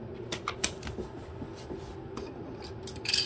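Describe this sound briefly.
Cockatoo rattling and clattering a plastic toy: a few scattered clicks.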